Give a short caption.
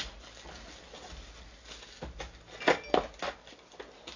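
Foil-wrapped 2018 Panini Phoenix football card packs being handled, taken out of their cardboard hobby boxes and stacked on a table: irregular crinkling and rustling with scattered sharp taps and clicks.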